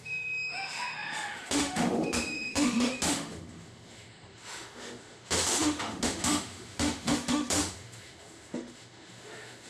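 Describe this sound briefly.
Boxing gloves hitting a hanging heavy bag in quick combinations of several punches, with short pauses between the combinations.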